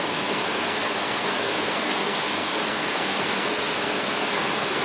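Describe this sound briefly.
Cold spray gun running: a loud, steady hiss of heated compressed air at 140 psi carrying silicon carbide powder out of the nozzle at supersonic speed.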